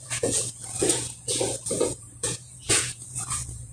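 A man's short, irregular grunts and scuffling noises, about a dozen quick sounds, faint and heard through a video-call microphone, with a steady low hum beneath.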